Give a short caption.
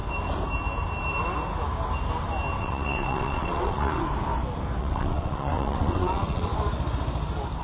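Indistinct voices of people talking over a steady low rumble of outdoor noise.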